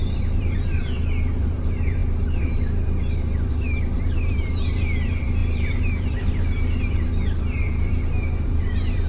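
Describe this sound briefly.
Small birds chirping continuously, many short, quick downward-sliding chirps overlapping one another, over a steady low hum.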